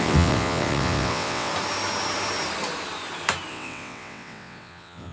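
Sebo Felix upright vacuum cleaner running on carpet, with a thump about half a second in. About three and a half seconds in it is switched off with a click, and the motor spins down with a falling whine.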